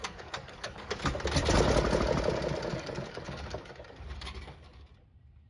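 Continental IO-520-BB flat-six aircraft engine being turned over on its starter, with a regular clicking at about three beats a second. The sound swells louder and denser, then winds down and stops about five seconds in, without the engine catching.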